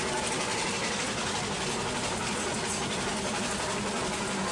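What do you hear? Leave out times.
Narrow-gauge train running steadily, heard from the carriage right behind the locomotive: an even rumble of wheels on rail with a low steady hum under it.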